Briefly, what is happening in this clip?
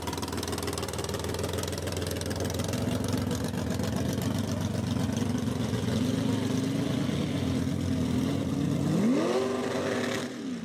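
Chevy mega truck's engine revving up and down over and over as it churns through a mud bog.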